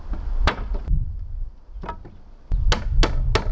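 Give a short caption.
Hammering on wood.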